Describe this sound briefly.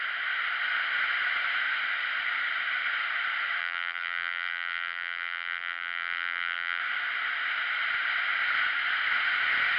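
Wind rushing over the microphone of a camera on a moving motorcycle, steady and loud, swelling and easing as the speed changes. The motorcycle's engine is faint beneath it, rising in pitch a few times.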